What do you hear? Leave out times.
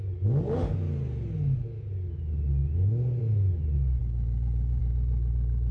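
2008 BMW E92 M3's 4.0-litre V8 heard at the tailpipe through a Megan Racing aftermarket exhaust: idling steadily.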